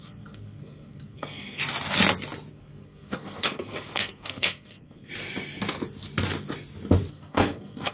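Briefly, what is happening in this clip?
Irregular plastic clicks, taps and snaps as a Packard Bell EasyNote ZEA laptop is reassembled, with parts fitted back into the case and the keyboard pressed down into place, its keys clattering. There are a few denser bursts of clatter along the way.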